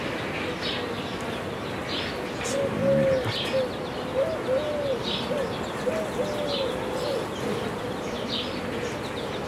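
Honey bees humming steadily over an open hive. A bird gives a few short low calls around the middle, and faint high chirps recur about once a second.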